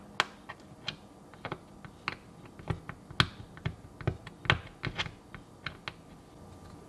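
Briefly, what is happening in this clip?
Small metal pick tool clicking and scraping against a ball bearing and the aluminum housing of an RC crawler axle.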